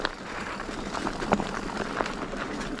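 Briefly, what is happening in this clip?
Commencal Meta TR mountain bike ridden downhill on a dirt trail. The tyres rush and crunch over dirt and stones, and the bike clatters with many small knocks over the bumps.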